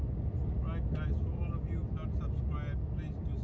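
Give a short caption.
Steady low engine and road rumble inside a moving vehicle's cab, heard while driving on a motorway. A voice talks on and off over it.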